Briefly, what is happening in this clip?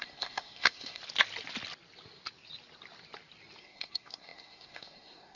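Wet squelching and splashing of hands and a metal bowl scooping thin mud and water.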